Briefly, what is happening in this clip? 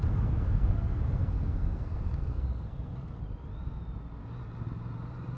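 Riding on a Yamaha MT-09, its three-cylinder engine under heavy wind rumble on the microphone.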